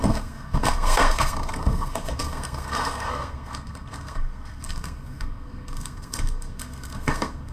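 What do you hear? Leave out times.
Upper Deck hockey card blaster box being torn open and its packs handled.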